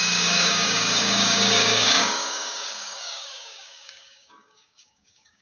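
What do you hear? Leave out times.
Handheld electric drill boring holes through a sheet-steel box.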